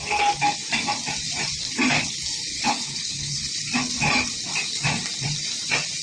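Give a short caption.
Pointed gourd pieces frying in oil in a steel wok: a steady sizzling hiss, broken by scattered clinks and scrapes of a steel spatula against the pan, in short clusters.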